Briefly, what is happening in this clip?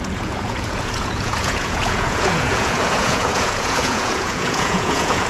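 Surf washing and splashing over rock jetty boulders, a steady rushing hiss, with some wind noise on the microphone.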